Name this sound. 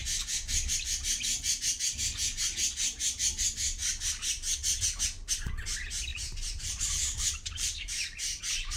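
budgie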